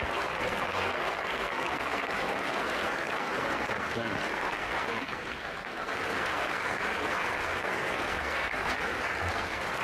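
Large audience applauding steadily, with a brief dip in the clapping about halfway through.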